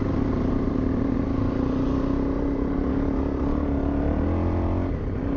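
Suzuki DR-Z400E single-cylinder four-stroke engine running steadily under way; its note rises briefly about four and a half seconds in and then drops back.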